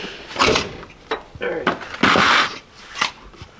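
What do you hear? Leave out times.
Knocks and clicks of a removed front CV axle shaft being handled over an oil drain pan.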